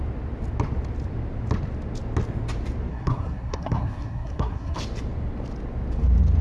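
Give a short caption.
Basketball dribbled on a concrete court.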